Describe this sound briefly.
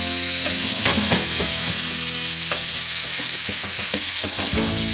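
Sliced chorizo and onion sizzling in olive oil in a frying pan.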